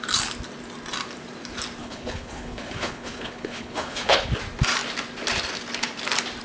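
Tortilla chip with salsa being bitten and chewed: a string of irregular crisp crunches.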